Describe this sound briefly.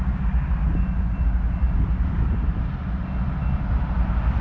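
Wind buffeting the microphone in a low, gusty rumble, over a steady hum of distant engines and road traffic.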